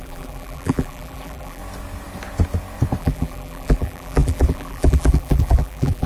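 Typing on a computer keyboard: irregular runs of key clicks, with a lull of about a second around a second in.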